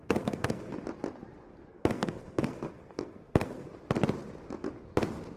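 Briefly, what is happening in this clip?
Fireworks show.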